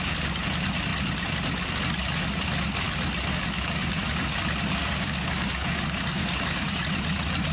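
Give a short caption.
Boeing Stearman biplane's radial engine idling on the ground, propeller turning.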